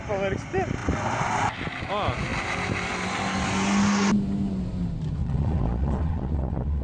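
Toyota Starlet hatchback's engine under throttle as the car drives past close by: the note rises to a peak about halfway through, then falls away. Wind buffets the microphone in the first half.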